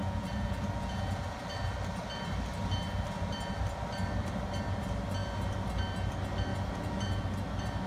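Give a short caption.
Railroad crossing bells ringing in a steady rhythm over the low rumble of a CN diesel freight locomotive that approaches and rolls through the crossing.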